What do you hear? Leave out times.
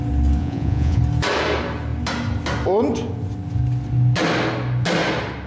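Several sharp metal-on-metal knocks with a ringing tail as the steel ash door and hinge of a smoker firebox, built from an old gas cylinder, are struck and worked closed with a steel rod.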